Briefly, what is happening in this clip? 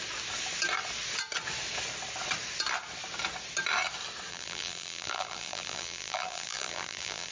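Sliced carrots, yellow squash and zucchini sizzling in oil in a pot while a metal spoon stirs them.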